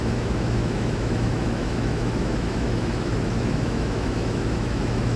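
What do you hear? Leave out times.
A steady low mechanical hum over a constant rushing noise.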